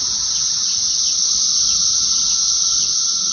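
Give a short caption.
Steady, high-pitched drone of a chorus of 17-year periodical cicadas.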